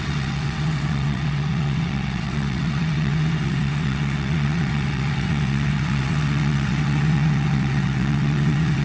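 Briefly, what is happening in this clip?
Diesel engine of a LiuGong motor grader running under load as its front blade pushes gravel, a rough low rumble.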